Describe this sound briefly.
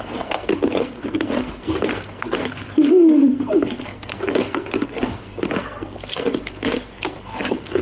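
Hard ice being bitten and chewed: a dense, irregular run of sharp crunches and cracks, with a few brief hums of the voice.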